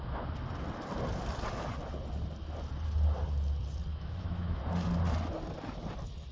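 Wind buffeting the microphone in a steady low rumble, over the hiss of a garden hose spray gun rinsing a car's wet-sanded paintwork. The rumble drops away near the end.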